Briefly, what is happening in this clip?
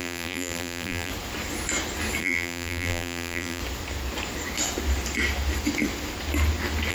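Close-up chewing of a croissant.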